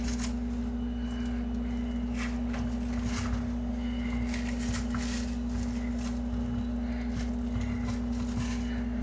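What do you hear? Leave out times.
A spoon pressing and patting potato dough flat in a parchment-lined pan.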